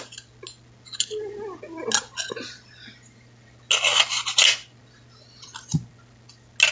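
Small parts of a Bachmann model hopper car being handled and fitted together: scattered light clicks and scrapes, with a louder run of rustling scrapes about four seconds in and a few more clicks near the end.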